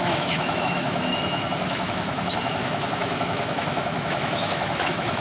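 Steady low engine-like rumble, as of a motor running at a distance, with a faint thin whistle starting about half a second in and lasting about a second and a half, and a single short click a little before the middle.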